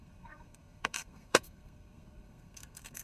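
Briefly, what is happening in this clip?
Scattered clicks and knocks of cut wooden model parts being handled and fitted together on a workbench.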